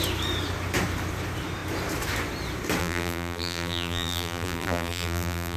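Birds chirping faintly a few times in short gliding notes over a steady low background hiss, with three sharp clicks about two seconds apart.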